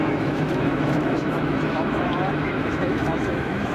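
Jet engines of a Boeing VC-25A (Air Force One) running at low power as it taxis: a steady, even hum with no rise or fall.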